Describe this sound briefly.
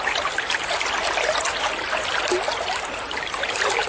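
Aquarium air stone bubbling steadily, a continuous fizzing trickle of many small bubbles rising through the tank water.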